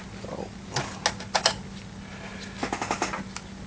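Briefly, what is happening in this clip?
Scattered light clicks and taps of disassembled PS5 cooling parts (heatsink and metal frame) being handled on a work mat.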